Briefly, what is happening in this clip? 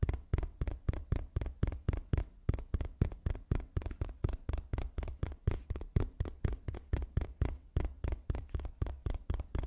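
Fingertips tapping fast on a small cardboard box held right against the microphone.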